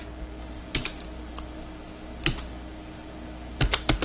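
Typing on a computer keyboard: a few scattered keystrokes, then a quick run of several keys near the end.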